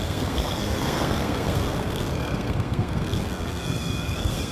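Wind buffeting the microphone over the steady wash of surf on the beach, a continuous rushing noise. A faint thin high whine runs through it.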